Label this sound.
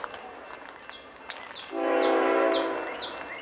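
train horn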